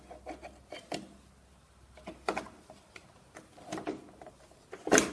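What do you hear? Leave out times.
Plastic knocks, rubs and clicks as the IPL handpiece's plastic connector plug is handled and pushed into its socket on the machine.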